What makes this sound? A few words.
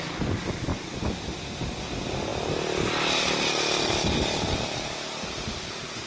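vehicle engine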